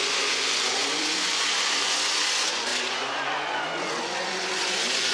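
Engines of several demolition-derby mini pickup trucks revving up and down, their pitch rising and falling again and again over a dense steady noise.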